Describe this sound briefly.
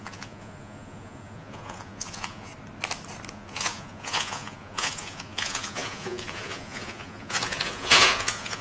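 Plastic and foil food packaging of a self-heating ready-meal pack crinkling and crackling as it is handled and opened, in irregular bursts with sharp clicks.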